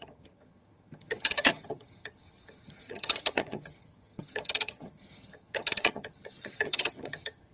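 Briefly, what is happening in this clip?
Ratcheting spanner worked on a bolt at the front hub in short strokes.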